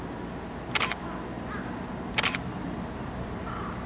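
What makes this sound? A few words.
camera shutter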